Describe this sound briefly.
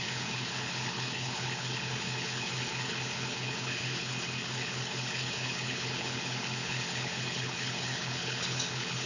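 Tormach 1100 CNC mill's spindle running a Tormach Superfly face mill at 2500 rpm across a metal plate on a light facing pass, a steady machining hum with a pulsing low drone.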